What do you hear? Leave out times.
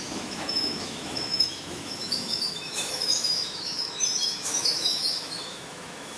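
London Underground Piccadilly line 1973 Tube Stock train running into the platform and slowing, with a steady rumble and wheels squealing in scattered high tones. There are several short bursts of hiss.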